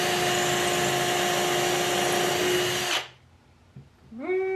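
Cordless drill driving a screw into the wooden birdhouse, its motor whining at a steady speed. It stops about three seconds in, then spins up again with a rising whine near the end.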